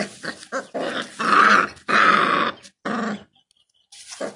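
Gultair puppies growling in a quick series of short bursts, with a few fainter ones near the end.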